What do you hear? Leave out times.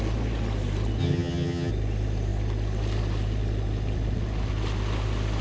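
New Holland mini excavator's diesel engine running steadily at working speed, a constant low hum, with a few short knocks and clatters as the bucket digs in the stream.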